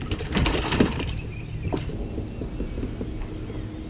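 Handling noise on the fishing kayak: a quick run of clattering knocks and clicks about half a second to a second in, one more sharp click about two seconds in, then only a faint low steady hum.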